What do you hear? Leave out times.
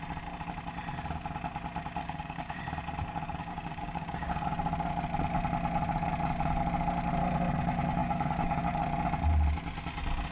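Ski-Doo snowmobile's Rotax 583 two-stroke twin running steadily at idle while the sled sits stuck in the snow.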